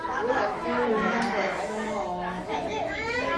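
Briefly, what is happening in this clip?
A classroom full of young children talking over one another at once, a steady busy chatter of many overlapping voices.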